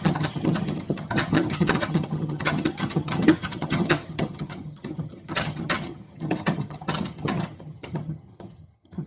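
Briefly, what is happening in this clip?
Toy Miele W1 washing machine turning its drum during a rinse: a steady motor hum under a dense, rapid rattle of clicks.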